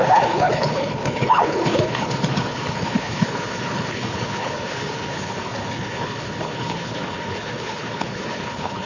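Hoofbeats of a horse cantering on sand arena footing, over steady outdoor background noise. Near the start, two short pitched calls about a second and a half apart stand out as the loudest sounds.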